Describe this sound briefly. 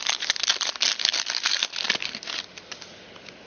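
A shiny foil 2009 Donruss Certified football card pack wrapper being torn open and crinkled.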